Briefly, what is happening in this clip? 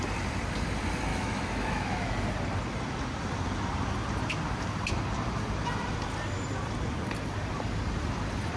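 City street traffic.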